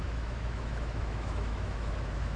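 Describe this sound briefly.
Steady rushing of water released through a dam's spillway gates, churning below the dam.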